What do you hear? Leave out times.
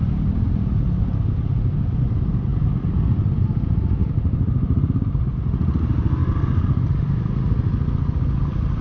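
Motorcycle engine running steadily at low revs while the bike is ridden along a dirt trail.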